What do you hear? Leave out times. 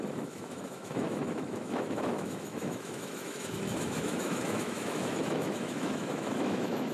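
Engine of a small ride-on farm carrier running and rattling as it drives past close by.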